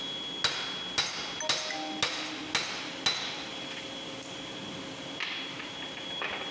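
Hammer blows on a cast-alloy worm gearbox housing as it is knocked apart for repair: six sharp metallic strikes about half a second apart, then two lighter knocks a couple of seconds later.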